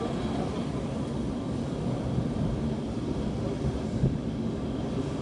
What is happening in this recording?
Soundscapes > Urban
tram 28 Lisbon 2 June 2024
Tram 28 in Lisbon, Portugal, in 2024. Tram proceeds, brakes and stops to let passengers in, and continues. Some wind noise heard. Door opens and closes in a couple places. In one place beeping is heard as passengers scan their fare cards. Recording device: Samsung smartphone.
Lisbon, public-transport, tram-28, streetcar, Portugal, tram